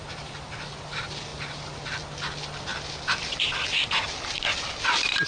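A black retriever running in through tall grass with a bumper in its mouth: quick, noisy strokes of its breathing and strides grow louder as it comes close, then cut off suddenly near the end.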